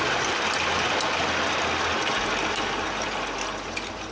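Atlas metal lathe running while a twist drill in the tailstock chuck bores a deep hole in a metal workpiece. A steady scratchy cutting noise with scattered sharp ticks sits over the low hum of the lathe's motor and fades slowly toward the end.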